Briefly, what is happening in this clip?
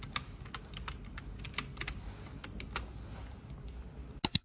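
Keystrokes on a library computer's keyboard, an irregular run of light clicks over low room hum as a search term is typed into the catalog.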